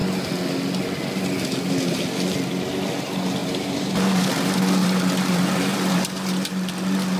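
Lawn mower running with a steady drone, with scattered light clicks over it in the second half.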